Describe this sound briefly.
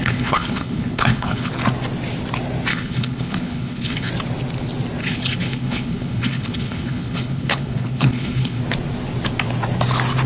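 Fingers poking, stretching and pulling apart soft slime in a tray, giving scattered sticky clicks and pops.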